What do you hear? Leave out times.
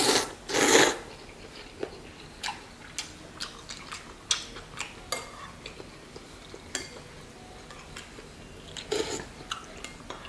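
A man slurping ramen noodles.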